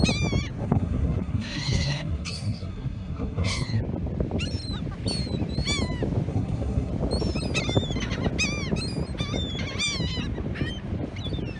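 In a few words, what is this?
gull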